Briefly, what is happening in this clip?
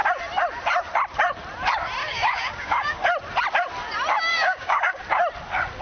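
Shetland sheepdog barking and yipping excitedly.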